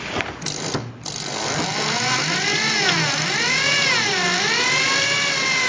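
Bosch GSB 18-2 RE drill starting up about a second in, after a few light clicks, and running at low speed with its motor pitch wavering up and down. It is drilling out a hardened steel screw with a small cobalt HSS bit, kept slow so the metal does not burn and work-harden.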